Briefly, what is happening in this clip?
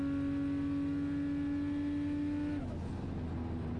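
Two drag cars making a side-by-side run: a Fox-body Mustang with a turbocharged 1JZ straight-six and an HR Holden with a twin-turbo LS V8. Heard inside the Fox-body.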